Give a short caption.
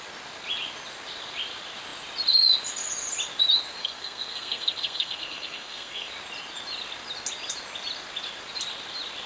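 Wild birds singing and calling faintly over a steady background hiss.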